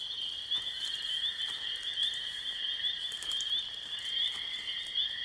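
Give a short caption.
Night chorus of frogs and insects, a steady high trilling.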